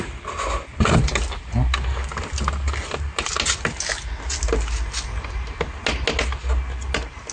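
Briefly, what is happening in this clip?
Irregular plastic clicks, taps and scrapes as a plastic pry tool works the mirror glass and housing of a Toyota Prius side mirror loose, with a faint low rumble underneath at times.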